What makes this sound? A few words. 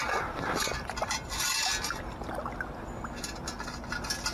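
water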